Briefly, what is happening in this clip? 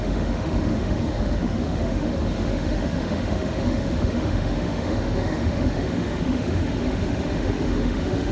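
Steady flight-deck noise of a Boeing 737-700 in descent: the even rush of airflow with the low hum of its CFM56 engines.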